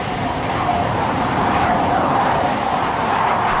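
A-4 Skyhawk jet in flight: a steady rushing engine noise that builds slightly over the first two seconds.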